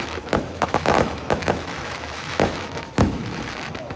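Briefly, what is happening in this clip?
Fireworks display: aerial shells bursting in many sharp bangs, irregular and often in rapid clusters.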